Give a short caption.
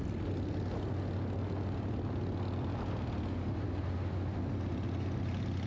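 Harley-Davidson V-twin motorcycle engine running steadily at speed, a deep, even engine drone.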